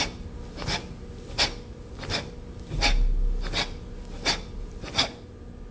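A person performing a series of quick arm strikes (the Tensegrity 'lobster's strike'): a short, sharp swish with each strike, eight of them evenly spaced about 0.7 seconds apart. A low rumble a little after two and a half seconds in is the loudest sound.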